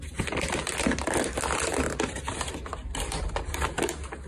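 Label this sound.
paper wrapper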